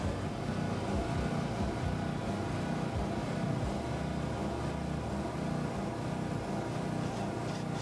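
A steady mechanical drone, like a motor or engine running, that holds without a break.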